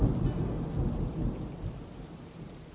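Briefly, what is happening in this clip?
Thunderstorm: steady rain with two long rolls of thunder.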